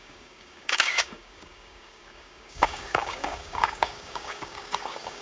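A camera shutter clicks once about a second in. Then, from nearly three seconds in, a horse's hooves clip-clop at a walk in an even run of knocks.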